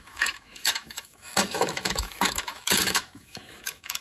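Plastic parts of a 1986 Transformers G1 Ultra Magnus toy clicking and knocking as they are moved during its transformation. The clicks come irregularly, about seven of them, with the loudest about three seconds in.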